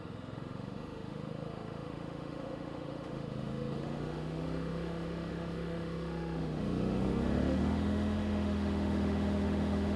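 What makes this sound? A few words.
generator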